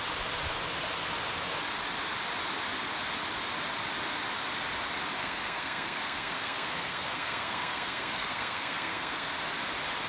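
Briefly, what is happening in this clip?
Waterfall pouring through a narrow cleft in a rock cliff: a steady, even rush of falling water.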